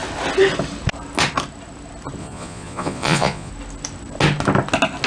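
A foil gift bag being handled and its tie string cut with scissors: a few sharp, spaced-out crinkles and snips, with quieter rustling between.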